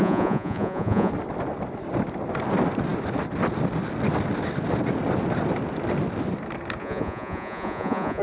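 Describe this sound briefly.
Wind gusting on the microphone of a camera riding on a moving electric scooter, a loud, uneven rumble that rises and falls.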